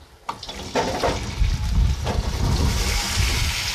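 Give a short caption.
Raw potato wedges tipped from a strainer into hot oil in a metal kadhai.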